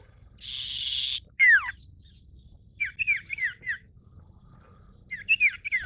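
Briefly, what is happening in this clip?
Common ioras calling: groups of quick, down-slurred whistled notes.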